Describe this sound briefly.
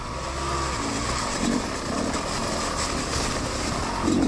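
Yamaha YZ125X two-stroke dirt bike engine revving under the rider's throttle.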